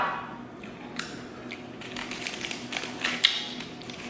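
A hot sauce bottle knocked down onto the tabletop, ringing briefly, then aluminium foil crinkling and crackling in small clicks as it is peeled back from a burrito, over a close-up of chewing.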